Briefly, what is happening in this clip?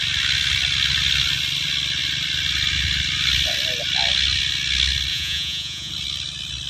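Massey Ferguson 185 diesel tractor with a rotary tiller running at a distance: a steady low rumble under an even hiss.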